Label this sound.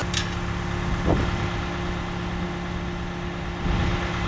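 loader engine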